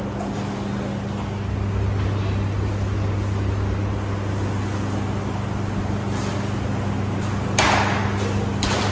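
Steady low hum of commercial laundromat washers and dryers running, growing a little louder about one and a half seconds in. Two short, louder noisy sounds come about seven and a half and eight and a half seconds in.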